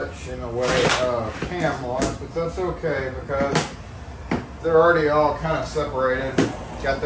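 A man's voice talking while clear plastic storage bins and their lids are handled on a table, with about four sharp plastic clacks. The strongest clack, about halfway through, is a lid going onto a bin.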